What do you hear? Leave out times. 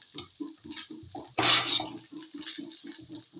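A metal spoon scraping and knocking around a nonstick pan while vermicelli noodles and vegetables are stirred to work in a stiff lump of masala.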